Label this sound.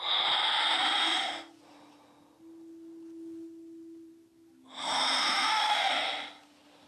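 breathing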